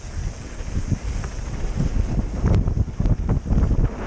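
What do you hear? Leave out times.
Wind buffeting the microphone of a downhill mountain bike, with the tyres rolling over a dirt trail and the bike knocking and rattling over bumps.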